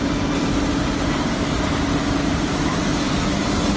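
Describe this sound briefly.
STA-1000DS surface brush polishing machine running: its rotating brush heads and feed conveyor make a loud, steady mechanical hum that swells now and then as wooden boards pass through.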